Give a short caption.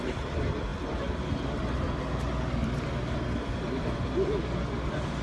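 Marine travel lift's engine running steadily, a constant low hum.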